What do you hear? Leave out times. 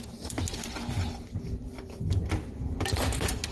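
Irregular metallic clicks and clinks of fuel injectors and their spring-steel retaining clips being pulled off a port-injection fuel rail and set down on a stainless steel workbench, with handling knocks of the rail itself.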